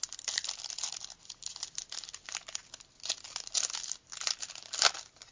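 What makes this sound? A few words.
card pack wrapper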